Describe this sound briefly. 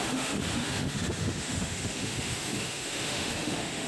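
Hong Kong double-decker tram running along its street track, heard on board: a steady running noise from the car and its wheels on the rails.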